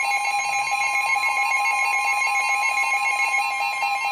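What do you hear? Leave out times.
Several NOAA weather radio receivers going off together for a flash flood warning. A steady single-pitch warning tone of about 1 kHz, the 1050 Hz weather-radio alert tone, sounds under the radios' own fast, pulsing alarm beeps.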